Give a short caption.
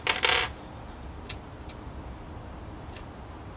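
Small metal parts being handled on an aluminium carburettor bank.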